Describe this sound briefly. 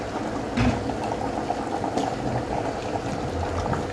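Rice and water boiling in an aluminium pot, a steady bubbling.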